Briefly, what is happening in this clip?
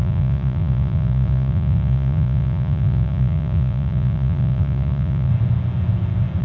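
A steady low rumble.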